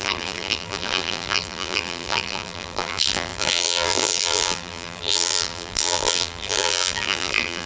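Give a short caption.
Chopsticks clicking lightly against a ceramic dish while picking up saucy sweet-and-sour pork.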